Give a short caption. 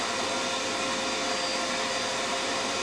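Vacuum cleaner running steadily on its lowest setting, its hose nozzle drawn through a long-haired cat's fur.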